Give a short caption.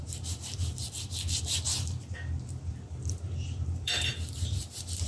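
Kitchen knife slicing and scraping through raw chicken to trim off the fat, with soft rubbing and scattered small clicks of the blade and hands on the meat, over a low steady hum.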